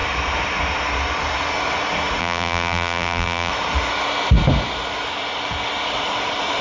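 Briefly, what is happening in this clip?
Weldy hot-air heat gun running steadily, a blowing hiss with a high fan whine, its tone shifting as the nozzle is moved around while heating the polyethylene hull and welding rod.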